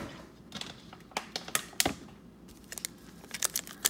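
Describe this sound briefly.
Foil booster pack wrapper being handled and torn open.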